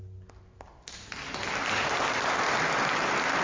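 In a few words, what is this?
applause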